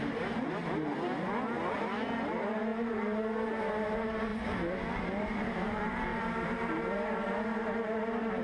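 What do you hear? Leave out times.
A pack of 50cc two-stroke motocross bikes racing, heard from on board one of them. Several engines rev up and down over one another, their pitch rising and falling constantly.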